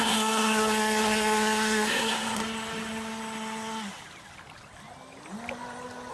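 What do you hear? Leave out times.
Feilun FT012 RC speedboat's brushless electric motor whining at a steady pitch, fading as the boat runs away up the creek.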